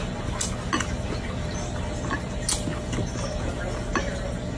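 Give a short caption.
Scattered small sharp clicks and smacks, seven or so at uneven spacing, from eating boiled shrimp and dipping it in a bowl of sauce, over a steady low hum.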